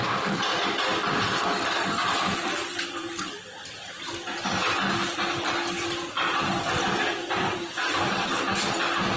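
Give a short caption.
Water sloshing and splashing in a plastic tub as a ceramic floor tile is dipped and soaked in it, in two long stretches with a short lull between.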